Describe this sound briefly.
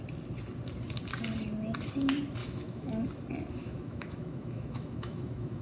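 Soft slime being pressed and squished into small crunchy beads, with faint scattered crackles and clicks from the beads.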